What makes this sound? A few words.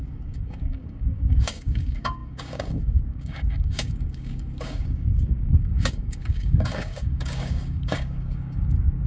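knocks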